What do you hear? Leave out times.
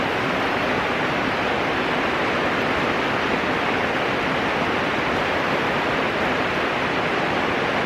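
Heavy rain pouring down, a steady, unbroken hiss.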